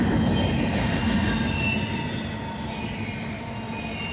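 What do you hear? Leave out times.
Loaded double-stack container well cars of a freight train rolling past: a steady rumble of steel wheels on the rails with short, high wheel squeals coming and going.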